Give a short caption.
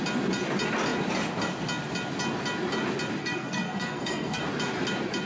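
Freight train of covered hopper and tank cars rolling past, its wheels clicking over the rail joints. A mechanical grade-crossing bell rings steadily over it.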